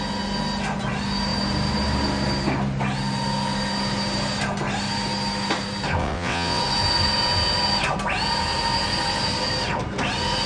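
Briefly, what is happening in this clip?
Mimaki wide-format inkjet printer printing on vinyl.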